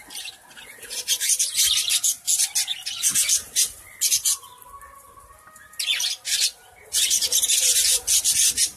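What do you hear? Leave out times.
A flock of budgerigars chattering.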